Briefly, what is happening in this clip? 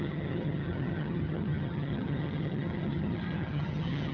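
Motor vehicle running along a road, heard from aboard: a steady engine hum with road and wind noise.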